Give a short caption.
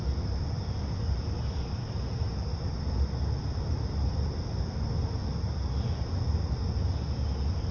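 Steady high-pitched chorus of insects over a low rumble.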